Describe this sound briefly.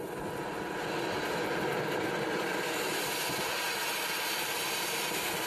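Two anar flowerpot fountain fireworks burning and hissing as they spray sparks.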